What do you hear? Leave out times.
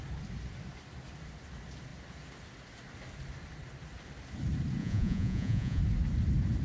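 Thunder rumbling over steady rain.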